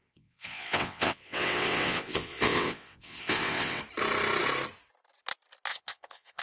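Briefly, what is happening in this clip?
A run of woodworking shop sounds in quick cuts: loud bursts of a power tool, scattered knocks and clicks, and a long steady stretch of a power tool at work in wood.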